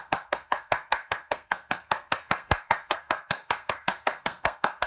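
Hands clapping in a steady, even rhythm, about six claps a second: a round of applause.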